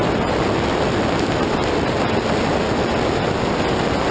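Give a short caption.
Steady rushing wind and wet-road tyre noise from a vehicle moving at speed in the rain, picked up by an action camera mounted low on the bodywork. The noise holds an even level throughout, with no distinct engine note.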